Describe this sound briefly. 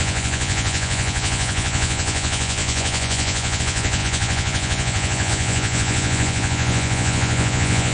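Sawmill band saw running steadily and ripping lengthwise through a teak log: a constant machine drone with the hiss of the blade in the wood.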